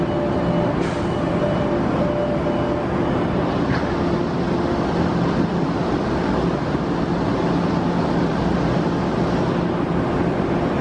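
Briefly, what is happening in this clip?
MBTA Orange Line 01400-series subway car standing at the platform, giving a steady hum with several held tones.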